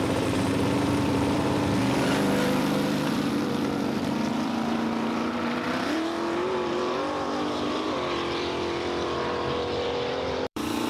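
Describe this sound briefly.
Drag race car engines idling and blipping the throttle, the pitch wavering up and down.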